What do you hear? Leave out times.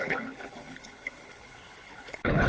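Underwater sound of scuba diving.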